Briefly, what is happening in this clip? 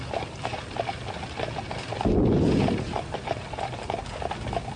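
Horse-drawn coach on the move.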